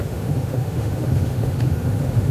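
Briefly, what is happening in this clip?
Car cabin noise while driving: a steady low rumble from the engine and tyres on the road, with a few faint clicks.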